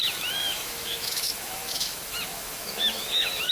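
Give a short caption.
A flock of small seed-eating birds chirping: many short, quick calls overlapping throughout.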